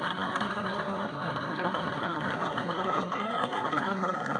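NASCAR Cup stock car's V8 engine running steadily at low speed as the car rolls slowly along the track under a red flag.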